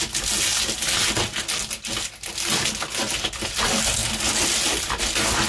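Padded plastic mailer crinkling and crackling as it is handled and pulled open, with one louder crackle about five seconds in.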